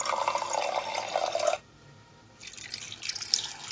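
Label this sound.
pouring water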